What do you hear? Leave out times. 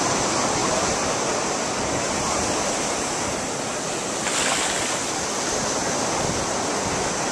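Ocean surf breaking and washing up the beach: a steady rushing hiss.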